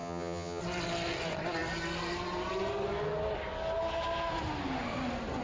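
Race car engine running hard on the circuit, its pitch rising and falling as the revs change.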